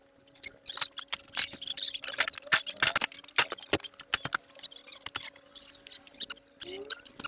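Cargo being handled in a truck's metal cargo box: irregular knocks, clatters and rustling of boxes and plastic-wrapped sacks being moved, over a steady low electrical hum that stops near the end.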